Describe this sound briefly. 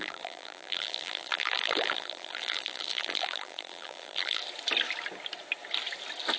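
Canoe paddle strokes in lake water: the blade dipping and pulling, with splashing and dripping at irregular intervals.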